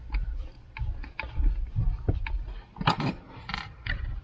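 Scattered light clicks and taps as a hex driver backs out the small screws of an RC crawler beadlock wheel and the wheel parts are set down on a wooden tabletop. A cluster of louder taps comes about three seconds in.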